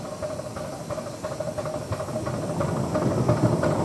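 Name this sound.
steam locomotive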